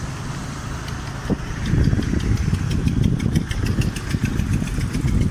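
Street traffic: a motor vehicle's engine running close by, louder from about one and a half seconds in, with a fast regular ticking over the rumble.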